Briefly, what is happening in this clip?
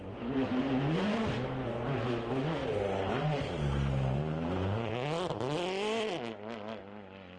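Rally car engines revving hard as cars drive past.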